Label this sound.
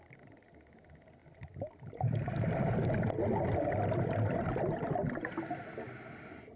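scuba bubbles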